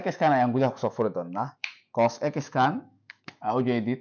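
A man speaking, with two short sharp clicks a little over three seconds in.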